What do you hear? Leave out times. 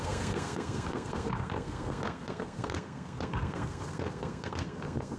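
Fireworks display: aerial shells bursting in many sharp bangs at irregular intervals, some close together.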